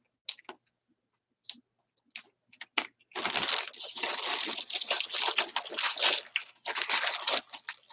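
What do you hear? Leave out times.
Clear plastic bags of small craft embellishments crinkling as they are handled and rummaged through, in irregular bursts with short pauses.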